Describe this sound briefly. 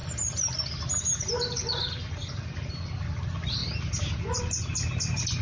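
A mixed flock of small aviary finches and canaries chirping and calling.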